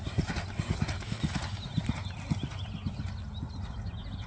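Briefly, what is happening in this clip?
A horse's hoofbeats on sand arena footing.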